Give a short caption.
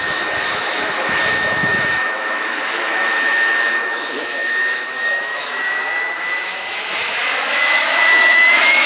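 Homebuilt Wren MW54 model turbine jet engine whining as the RC jet flies overhead. Its high whine holds steady.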